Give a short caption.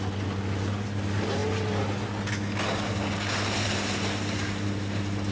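Demolition excavator's engine running steadily.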